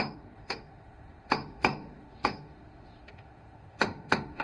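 Metal tool tapping on the locking-washer tabs of an M35a2 axle nut: eight sharp metal-on-metal strikes at uneven intervals, each ringing briefly.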